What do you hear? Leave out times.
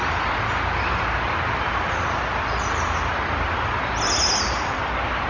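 Icterine warbler singing.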